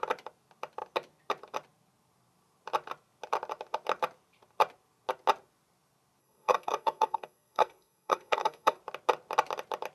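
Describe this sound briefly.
Hand-cranked mutoscope flipping its reel of Polaroid photo cards.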